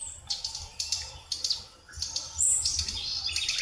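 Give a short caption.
Several birds chirping and calling in a dense run of short notes, with a few louder whistled notes, over a steady low rumble.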